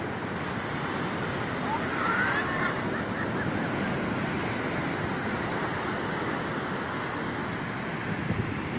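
Sea surf breaking and washing up a sand beach: a steady rush of waves. A faint short rising call sounds about one and a half seconds in.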